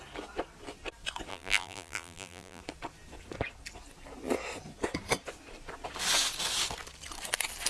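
Close-miked eating: a mouth biting and chewing soft youtiao soaked in soy milk, with many wet clicks and smacks. About two-thirds of the way in there is a brief, brighter crackling rustle.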